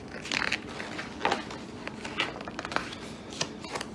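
Pages of a hardcover picture book being handled and turned: several short, faint paper rustles.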